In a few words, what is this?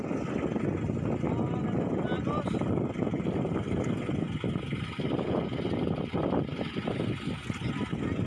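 boat engine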